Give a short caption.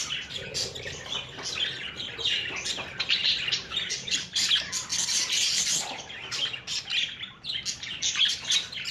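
Budgerigars chattering and warbling continuously in a dense stream of chirps and squawks.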